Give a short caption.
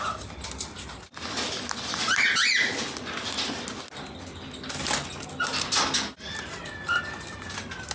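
Cockatiels giving scattered short chirps.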